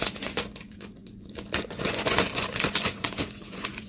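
Paper packaging rustling and crinkling with small irregular clicks as a little papercraft gift box is handled and opened.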